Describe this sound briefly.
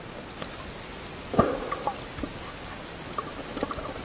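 Underwater sound around a diving snorkeler: churning water at the surface cuts off suddenly as he goes under.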